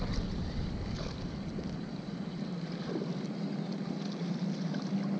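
Wind buffeting the microphone, with a steady low hum underneath.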